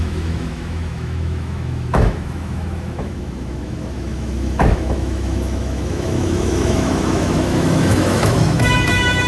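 The rear door of an MG car, its inner panel freshly lined with sound-deadening mat, is shut twice: two solid thuds about two and a half seconds apart. A few light clicks and a short steady tone follow near the end.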